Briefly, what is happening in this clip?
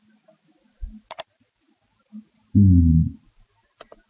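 Computer mouse clicks.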